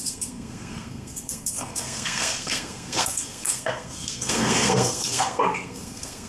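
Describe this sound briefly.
Curved grooming scissors snipping through a cat's fur: runs of quick, light metallic clicks.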